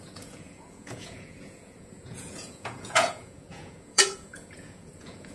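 A few faint clinks and knocks of kitchen utensils and a small glass bottle around a stainless steel mixing bowl, the two loudest a little after the middle.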